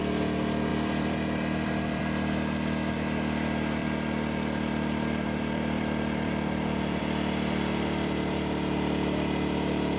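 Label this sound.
engine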